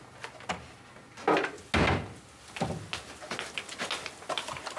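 Footsteps on a hard classroom floor, short clicks about three a second, with one loud thump a little over one and a half seconds in.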